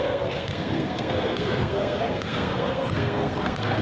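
Basketball being dribbled on a hardwood gym floor, a run of sharp bounces at uneven spacing, over a background of indistinct voices.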